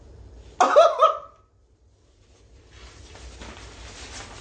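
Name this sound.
voice exclamation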